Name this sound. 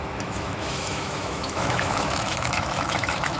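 frying oil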